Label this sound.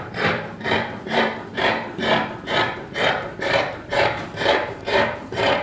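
scissors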